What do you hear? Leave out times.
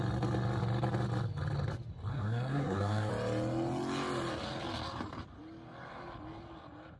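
Car engine at full throttle on a drag-strip pass, accelerating hard.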